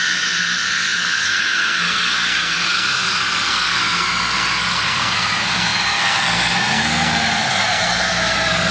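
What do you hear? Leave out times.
Supercharged Corvette Z06 V8 with a belt-driven A&A V3 T-trim centrifugal supercharger at 8 psi, making a full-throttle dyno pull.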